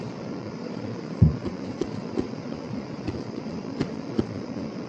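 Hand patting and pressing oiled parotta dough flat on a countertop: a few soft taps and one low thump about one and a half seconds in, over a steady background hiss.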